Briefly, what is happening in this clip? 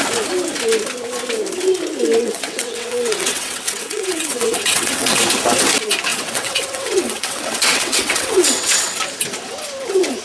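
A loft of Macedonian Donek pigeons cooing, many overlapping coos running on without a break. Short sharp clicks are scattered through it.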